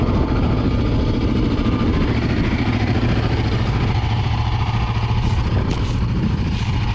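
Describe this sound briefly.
A 2008 Yamaha Raptor 700 ATV's single-cylinder four-stroke engine idling steadily.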